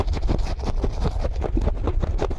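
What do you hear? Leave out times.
Freezer frost crunching and squeaking as it is packed by hand and chewed: a dense, irregular run of crisp crackles.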